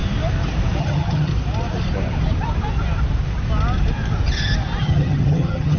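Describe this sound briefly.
Jeep Wrangler engine running with a steady low rumble, revving up in short rising bursts several times as it crawls over dirt and log obstacles. Background voices are heard underneath.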